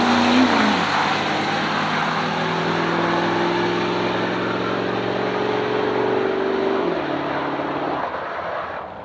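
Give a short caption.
Diesel pickup trucks accelerating hard away down a drag strip, the nearer a 1998 Dodge Ram with a 5.9-litre Cummins inline-six.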